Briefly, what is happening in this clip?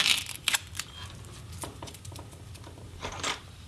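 Adhesive tape being peeled off a laptop battery: a few small clicks.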